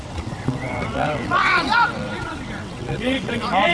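Players shouting across a football pitch, several raised voices at a distance, with no clear words.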